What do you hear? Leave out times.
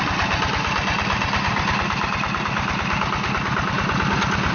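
Single-cylinder diesel engine (Yanmar TF85) of a two-wheel hand tractor running steadily under load as the tractor drags its cage wheels and levelling board through paddy mud.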